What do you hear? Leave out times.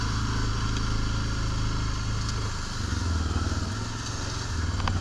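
ATV engine running while riding a bumpy dirt trail, with steady engine noise and rattle from the machine.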